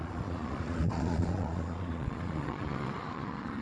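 Street traffic: a car driving along the road, a steady low road noise, with a brief louder low rumble about a second in.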